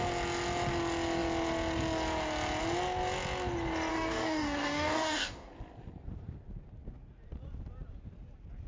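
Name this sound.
car engine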